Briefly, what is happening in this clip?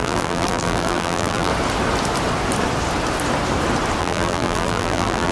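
Steady rain, a constant hiss with many individual drops ticking sharply on top of it.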